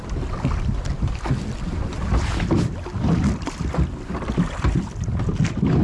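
Gusty wind buffeting the microphone on a rowed boat on a fast river, with river water splashing against the hull. The level swells and drops irregularly.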